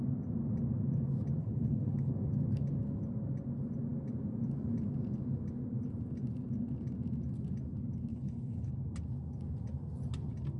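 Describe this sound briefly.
Car driving along the road: a steady low rumble of engine and tyre noise, with a few faint ticks.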